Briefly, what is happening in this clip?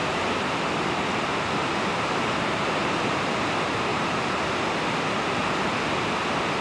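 Whitewater rapids of the Niagara River rushing over rocks: a steady, loud roar of churning water that does not let up.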